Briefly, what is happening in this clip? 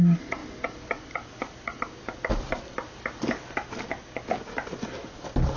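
A person's voice humming or singing briefly.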